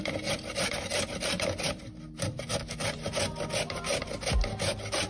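Raw carrot rasped up and down a flat metal grater in quick repeated strokes, about three or four a second, with a brief pause about halfway through.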